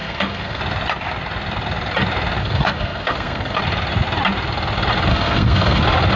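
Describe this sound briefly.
Dump truck's diesel engine idling.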